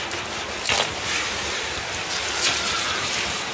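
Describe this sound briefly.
Rustling and shuffling in damp leaf litter as a caught eel is handled on the ground and the people stand up.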